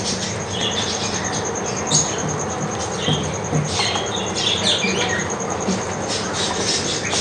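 Caged small birds chirping in many short, scattered high calls, over a steady high-pitched tone and a faint low hum.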